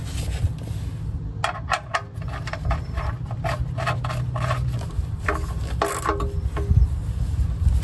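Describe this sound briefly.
Gloved hand gripping and twisting a spin-on oil filter loose from under the vehicle: rubbing and scraping.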